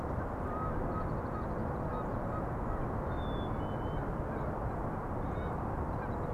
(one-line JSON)
{"title": "Big Rivers Regional Trailhead", "date": "2022-03-17 15:45:00", "description": "Recorded at the trailhead for the Big Rivers Regional Trail. This spot overlooks the Minnesota River and is under the arrival path for runways 30L and 30R at Minneapolis/St Paul International Airport. Landing planes as well as wildlife and road noise from nearby I-494 can be heard.", "latitude": "44.87", "longitude": "-93.17", "altitude": "242", "timezone": "America/Chicago"}